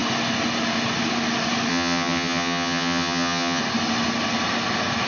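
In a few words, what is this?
jet engine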